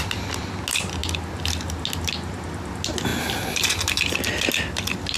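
Small plastic clicks and ticks from a Transformers Titans Return Highbrow action figure being handled and its parts moved, with one sharper click about half a second in and a soft rustle of hands on plastic toward the end.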